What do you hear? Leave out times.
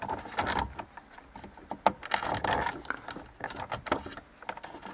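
Plastic wiring connectors on a Ford Focus heater control panel clicking, scraping and rattling as their tabs are prised with a screwdriver and the plugs worked loose by hand. The clicks come irregularly.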